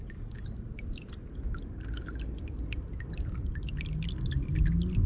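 Shallow seawater lapping and trickling in a rock pool among limpet-covered rocks, with many small drips and ticks over a low rumble.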